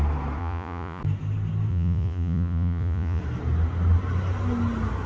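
Deep exhaust drone of a turbocharged Toyota Corolla E11 through a 3-inch stainless exhaust with Simons Turbonett mufflers, moving slowly in street traffic at low revs. The drone holds steady, and its higher hiss drops away about a second in.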